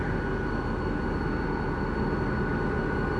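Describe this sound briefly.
EMD GP40-2 diesel locomotive's 16-cylinder turbocharged two-stroke engine running steadily, with a steady whine over the rumble.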